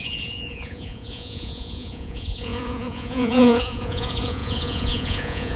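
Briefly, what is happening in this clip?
Honeybees buzzing in flight around flowers: a faint hum that comes and goes.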